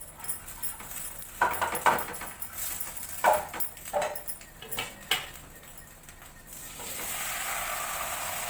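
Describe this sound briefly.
Spatula scraping and tapping against a frying pan on a gas stove in short, irregular strokes.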